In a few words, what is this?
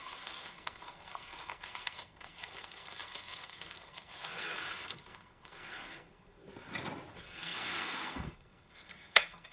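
plastic packaging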